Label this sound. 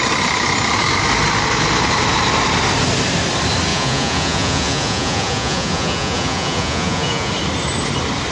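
bus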